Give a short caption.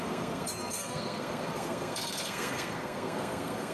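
Meitetsu 3000-type electric train running, heard from its front end: a steady rumble of wheels on rail.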